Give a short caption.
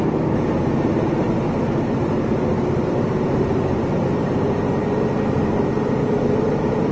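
KiHa 75 diesel railcar's Cummins engine running under power as the train pulls out of the station, heard from inside the car: a steady drone with a tone that rises slowly in pitch as it gathers speed.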